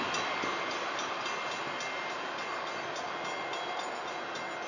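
Freight train running away down the line, its noise fading steadily. Over it a railroad crossing bell rings in quick regular strokes, about three a second, as the gates lift.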